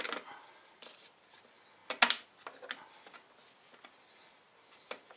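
Scattered metal clicks and rattles of a motorcycle roller chain and a chain breaker tool being handled and clamped onto a link, loudest in a quick cluster about two seconds in.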